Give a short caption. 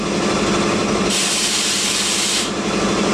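Stainless steel teaspoons clattering as they tumble in a motor-driven rotating drum, many small metal clicks over a steady motor hum.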